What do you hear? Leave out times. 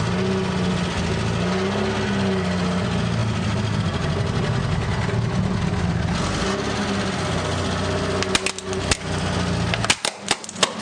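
Car engine running slowly as the tyre rolls over objects, with a low wavering hum throughout.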